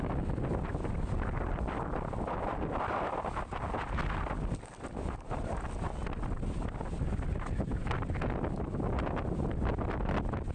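Strong storm wind blowing across the microphone: a loud, steady rush with a brief lull about five seconds in.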